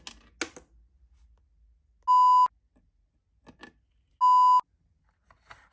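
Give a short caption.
Five loud censor bleeps.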